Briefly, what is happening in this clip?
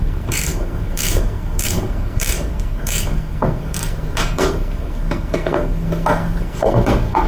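Hand tools on screws: an Allen key and screwdriver turning and tapping against metal screw heads and a mounting plate.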